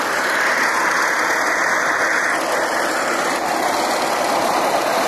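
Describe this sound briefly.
Cars driving slowly past, a steady mix of engine and road noise.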